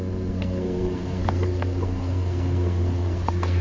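An engine idling steadily, with a few faint light ticks over it.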